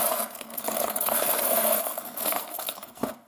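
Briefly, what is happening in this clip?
Fired .308 brass cartridge cases rattling and jingling in a strainer as it is shaken to sift off the tumbling media. A few scattered clinks first.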